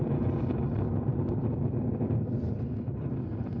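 Ariane 5 ES rocket's launch noise during its climb, a steady low rumble from the two solid rocket boosters and the core stage firing about half a minute after liftoff.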